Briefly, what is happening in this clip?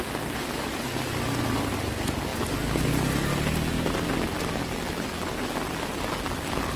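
Heavy rain falling steadily, a dense even hiss of water.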